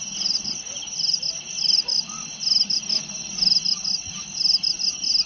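Crickets chirping in a steady rhythm, short trilled chirps about two a second.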